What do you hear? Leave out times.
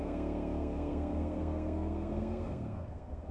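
Motorcycle engine accelerating.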